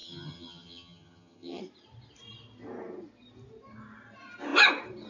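A dog barking in short single calls, about four times, the loudest and sharpest near the end.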